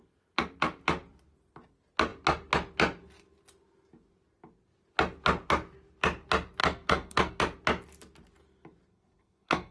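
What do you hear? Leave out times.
A carver's mallet tapping a large carving gouge into alder wood, driving it to clear waste wood.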